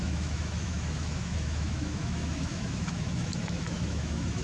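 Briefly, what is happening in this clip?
A steady low rumble under an even hiss of background noise, with a few faint clicks scattered through it.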